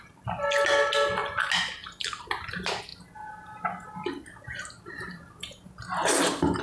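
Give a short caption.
Close-miked eating of chicken noodles: wet slurping of noodle strands and chewing with lip smacks.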